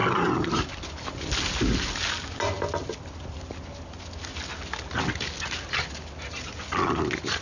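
Two puppies play-fighting, making short rough growling and grunting noises in a few bursts, with a single sharp click just under two and a half seconds in.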